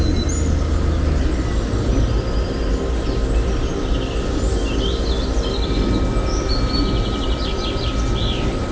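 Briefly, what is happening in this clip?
Small songbirds chirping and warbling over a steady low rumble.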